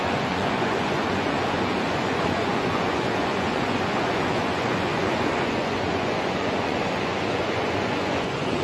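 Steady rush of fast-flowing river water over rapids, an even roar with no breaks.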